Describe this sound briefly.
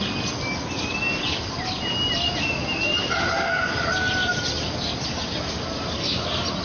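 Outdoor bird ambience.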